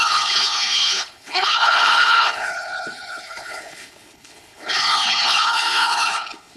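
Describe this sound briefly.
Goat kids bleating.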